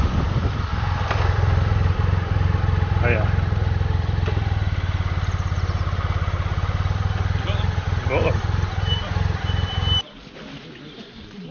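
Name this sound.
motorcycle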